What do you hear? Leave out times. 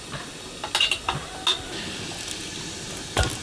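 Hands handling marinated lamb pieces in an enamel bowl.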